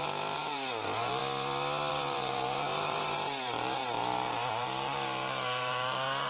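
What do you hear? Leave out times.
Stihl MS 250 two-stroke chainsaw cutting lengthwise along a log at full throttle.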